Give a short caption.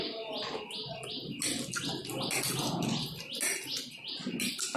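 Eating sounds of spicy instant noodles: slurping and chewing, with a few sharp clinks of fork and spoon against the plate.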